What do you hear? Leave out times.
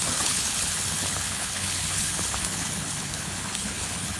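Vegetables sizzling in a wire basket on a gas grill.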